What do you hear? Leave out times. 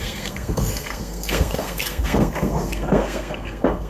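A few soft, evenly spaced footsteps on carpet, with faint rustling from a handheld phone.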